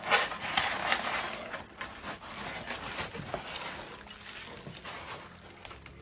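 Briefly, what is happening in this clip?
A cardboard box and its styrofoam packing being handled by hand: cardboard flaps and packaging rubbing and knocking.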